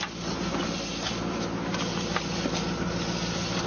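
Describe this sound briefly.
Small fishing boat's engine and deck machinery running with a steady hum while a crab pot line is hauled.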